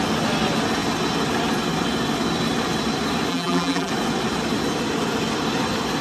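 Jute mill machinery running: a loud, steady, dense mechanical din.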